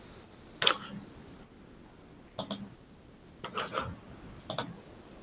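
Computer mouse and keyboard clicks: about six short, sharp clicks spread a second or so apart, some in close pairs.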